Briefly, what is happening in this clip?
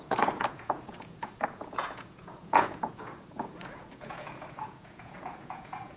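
Backgammon checkers and dice clacking on the board in irregular sharp clicks, some in quick clusters, as moves are played.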